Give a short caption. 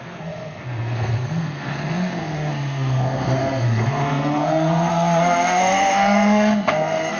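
Rally car engines revving hard and shifting through the gears through a tight junction, the engine pitch climbing and falling again and again.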